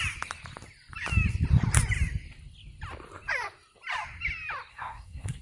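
Birds cawing repeatedly: short harsh calls that fall in pitch, coming every half second to a second, over an intermittent low rumble.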